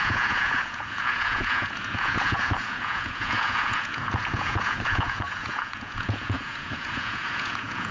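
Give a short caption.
Skis scraping and carving on packed snow during a downhill run, a hiss that swells and fades irregularly, with wind buffeting the microphone in low rumbles.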